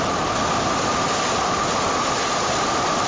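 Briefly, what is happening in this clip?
Single-engine propeller plane in flight, its piston engine and propeller droning steadily with a constant high whine, mixed with heavy rushing wind on the microphone.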